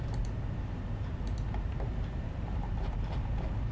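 A few faint, scattered computer keyboard clicks over a low steady hum, with a sharper click near the end.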